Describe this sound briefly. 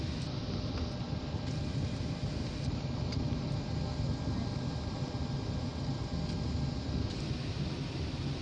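Steady jet-engine and airflow noise heard from inside a Boeing 737 airliner, with a constant low hum underneath.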